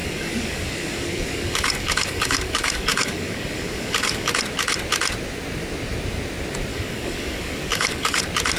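Camera shutter firing in three short bursts of continuous shooting, five or six quick clicks in each burst, about three a second.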